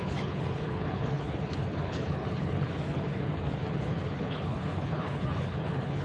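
A steady low rumble with no clear events in it.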